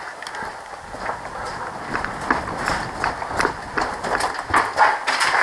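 Footsteps and rustling gear of a person walking, irregular soft steps with a couple of sharper knocks about four and a half seconds in.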